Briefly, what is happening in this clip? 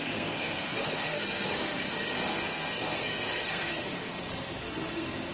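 Hose-fed hand tool working a steel beam: a steady hiss with a high-pitched whine.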